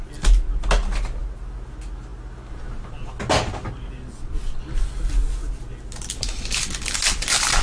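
Packs of cards handled out of a cardboard box, with clicks and a sharp knock about three seconds in as the stack is set down; then a foil trading-card pack crinkling and tearing open near the end.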